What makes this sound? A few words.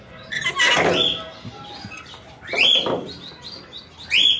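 pet birds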